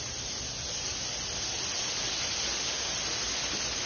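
Steady, even hiss of background noise with no distinct events, growing slightly louder in the middle.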